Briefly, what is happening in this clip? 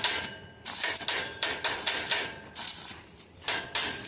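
Stick (arc) welding on stainless steel railing tube.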